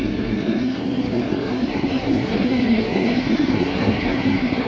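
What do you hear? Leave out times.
Deutsche Bahn ICE S electric test train departing and running past on the platform track. Its running noise is steady, with a humming drive tone that shifts in pitch as it picks up speed.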